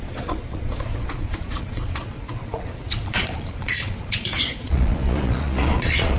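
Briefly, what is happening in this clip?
Close-miked chewing of cheese masala Maggi instant noodles.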